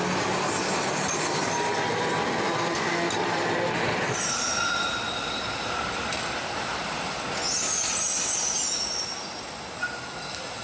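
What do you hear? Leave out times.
A Peter Witt tram running past close by with a low motor hum.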